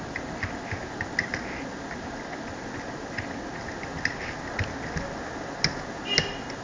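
Computer keyboard keys clicking at an irregular pace as a name is typed, over a steady background hum.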